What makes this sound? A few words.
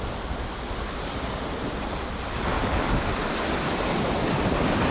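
ocean waves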